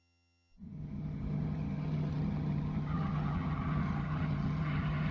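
2009 KTM 990 Adventure's V-twin engine running steadily as the bike rides along. It fades in about half a second in and then holds one steady pitch.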